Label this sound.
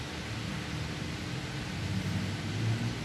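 room noise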